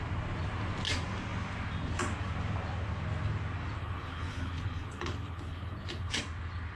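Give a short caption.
Scattered sharp clicks and taps of a rubber hose and metal coolant pipe being handled and fitted against a bare Honda D16 engine block, about seven or eight at irregular intervals, over a steady low hum.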